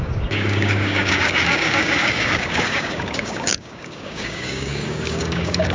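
Baitcasting reel being cranked to wind in the lure, a steady whir of the gears, then a single sharp click about three and a half seconds in as the reel is set for the next cast.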